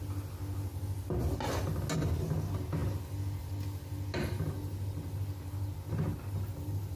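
A metal spoon knocking and scraping against a pan of hot oil as fried onions are lifted out: three knocks close together about one to two seconds in, then single knocks twice more. A low steady hum runs underneath.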